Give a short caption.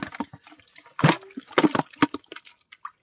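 Shallow water splashing.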